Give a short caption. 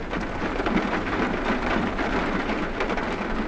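Rain hitting the roof of a car, heard from inside the car: a steady, dense patter of drops that neither builds nor eases.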